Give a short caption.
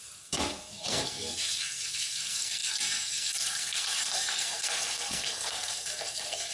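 Soup liquid poured from one stainless steel pot into another.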